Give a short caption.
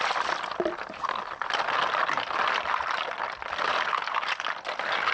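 Hands scrubbing a basin of mountain snails in water: snail shells clattering and grinding against each other while the water sloshes, in long stretches broken by a few short pauses.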